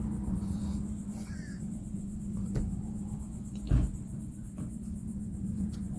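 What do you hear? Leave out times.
Phone microphone handling noise: rubbing and scraping against fabric.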